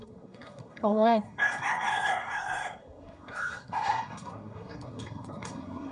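A rooster crowing: one loud, multi-part crow beginning about a second in and lasting about two seconds, followed by a shorter call about three and a half seconds in.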